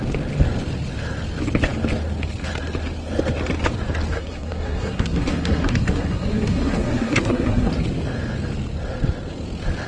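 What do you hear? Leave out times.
Mountain bike rolling fast down a dirt singletrack strewn with dry leaves: a continuous rush of tyre noise with frequent sharp clicks and knocks as the bike rattles over bumps and roots.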